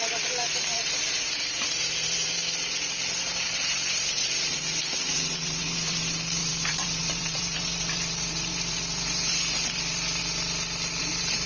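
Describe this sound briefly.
Small whole fish sizzling steadily as they fry in hot oil in a pan.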